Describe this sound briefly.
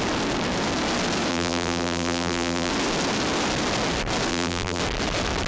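Steady rush of wind and road noise from a car travelling at highway speed, with wind buffeting the microphone.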